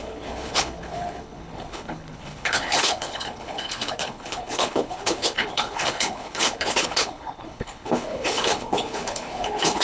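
Light, irregular metallic clinks and taps of a hot iron rod knocking against a bending fork held in a steel bench vise as the rod is bent by hand. A few scattered clicks at first, then a dense run of them through the middle that thins out near the end.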